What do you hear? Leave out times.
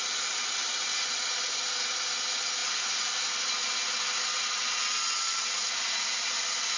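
Band saw running and cutting through a plastic cutting board: a steady saw noise with the blade cutting the plastic.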